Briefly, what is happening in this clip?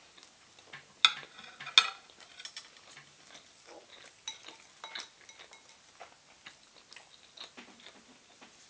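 Close-miked eating sounds.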